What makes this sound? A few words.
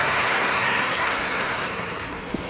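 applause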